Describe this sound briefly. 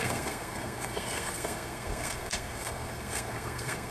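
Scattered clicks, knocks and rustles of paracord and a stainless steel buckle being pulled and handled against a painted plywood boat floor, with a hand patting the deck. Faint bird chirps come and go in the background.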